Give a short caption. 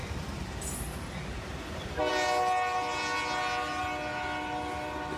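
Freight locomotive's air horn sounding three long blasts as the train approaches, two close together and a third after a longer pause.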